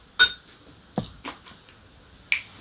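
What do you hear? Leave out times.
A bamboo tea scoop clicking against ceramic as matcha is scooped from the caddy into the tea bowl. There are about half a dozen light, separate taps, each with a short ring.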